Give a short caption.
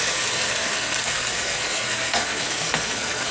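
Chicken pieces with onion and tomato sizzling in a frying pan while being stirred with a spatula: a steady frying hiss.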